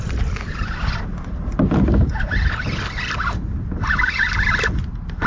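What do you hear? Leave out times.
Rod, reel and kayak handling noises while a hooked redfish is fought from a kayak.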